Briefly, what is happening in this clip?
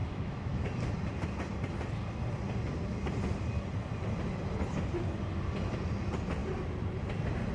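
Intermodal freight train rolling past, its flatcars carrying highway trailers: steady rolling noise of steel wheels on rail with a continual run of clicks as the wheels cross rail joints.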